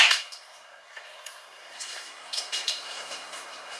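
A cordless impact wrench running on the engine and stopping about a third of a second in, followed by light metallic clinks and clicks of the socket and parts being handled.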